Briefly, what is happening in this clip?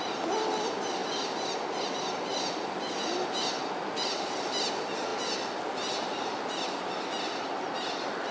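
Outdoor ambience.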